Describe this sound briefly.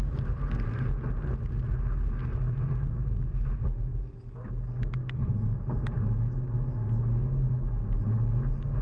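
Drift car's engine running under throttle on a wet track, with steady road and water-spray noise.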